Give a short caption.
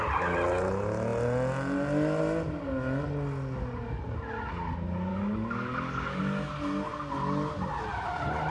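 Hyundai Genesis Coupe's 3.8 V6 drifting.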